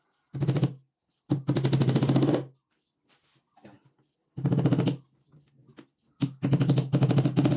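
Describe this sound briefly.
Cordless drill driving screws into plywood, in several short bursts of rapid rattling with the motor's hum underneath, stopping and starting between screws.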